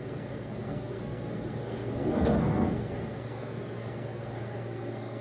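Steady low hum inside a Class 230 D-Train carriage at rest. About two seconds in, a door slides and shuts with a thud.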